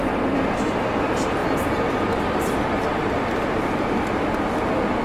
Am Hauptbahnhof Ebene A // gegenüber Gleis, Frankfurt am Main, Deutschland - Platform18 hall corona times
This recording starts at platform 18, where the international trains use to leave, but not half past three. Voices passes by, another beggar is asking for money, different voices are audible in different languages.